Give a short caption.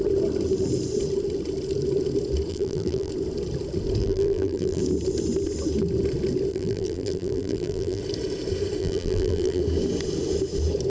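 Underwater bubbling and rumbling from air streaming out of helmet-diving helmets, heard through water, over a steady low hum.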